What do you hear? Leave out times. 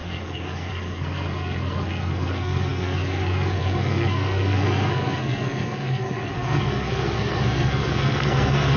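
Diesel engine of a Tata lorry growing louder as it drives up and passes close by.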